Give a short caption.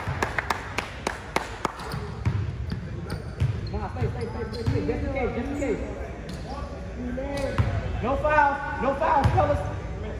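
Basketball bouncing on a hardwood gym floor during a game, among scattered knocks and voices calling out, in the echo of a large hall.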